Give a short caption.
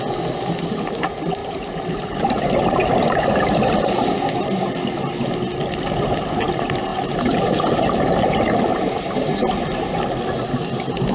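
Muffled underwater noise from a diving camera: a steady wash of water sound with no voices.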